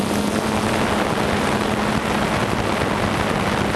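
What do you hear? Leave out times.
DJI Phantom 2 quadcopter's electric motors and propellers buzzing in flight over a steady hiss, the pitch shifting a few times as the drone manoeuvres.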